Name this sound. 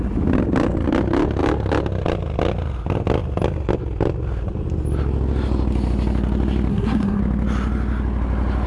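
ATV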